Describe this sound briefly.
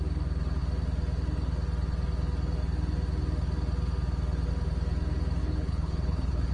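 Tow truck engine running while the truck stands still.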